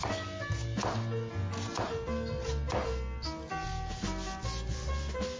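Kitchen knife chopping food on a cutting board: four sharp, loud strokes about a second apart, then lighter, quicker cuts.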